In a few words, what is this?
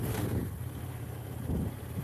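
motorcycle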